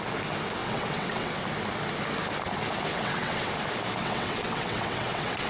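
Chicken nuggets coated in crushed oats deep-frying in hot oil: a steady sizzle with small crackles and pops.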